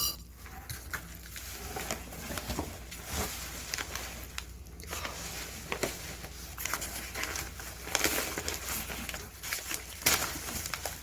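Newspaper packing being crumpled and pulled out of a shipping box, with continual irregular crinkling and rustling as the plants are unwrapped by hand.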